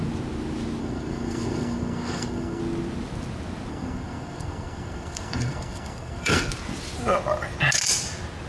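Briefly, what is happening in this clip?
Sparse metallic clicks and scrapes of pliers and gloved fingers working the cotter pin out of a 1980 Camaro's front spindle castle nut and spinning off the finger-tight nut.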